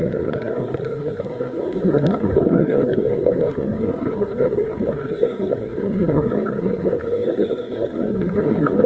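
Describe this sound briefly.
Scuba regulator exhaust bubbles gurgling, heard underwater through a camera housing as a muffled rumble that swells with each exhalation.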